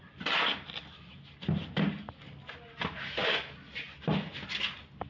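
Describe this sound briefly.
Shovel scraping through a heap of wet cement mortar on a concrete floor as it is mixed by hand.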